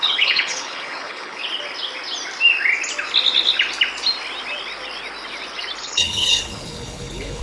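Several small birds chirping and calling in quick, high notes over a steady outdoor hiss, busiest around the middle. Near the end it cuts abruptly to another recording with a short run of bird calls.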